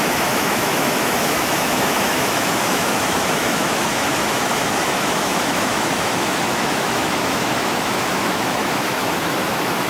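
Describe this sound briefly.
River rapid pouring over a rock ledge: a steady, loud rush of whitewater close to the microphone.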